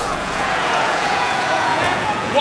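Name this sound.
sniff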